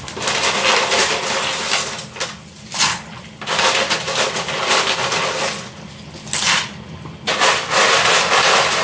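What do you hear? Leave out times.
Dry pasta rattling and rustling as it is scooped by hand from a plastic box and dropped into a pot of boiling water, four handfuls, in irregular noisy bursts over a low steady hum.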